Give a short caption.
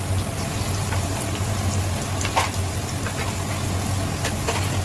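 Chopped onion, garlic and ginger sizzling in hot oil in a frying pan, with a metal spoon scraping and clinking against the pan as it stirs.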